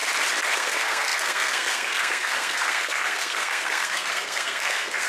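An audience applauding, a dense steady clapping that holds at one level throughout.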